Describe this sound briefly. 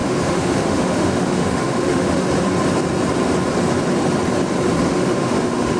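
Drill press and a dust-collection vacuum running steadily while a 17/64-inch bit drills the axle holes in a wooden toy race-car body.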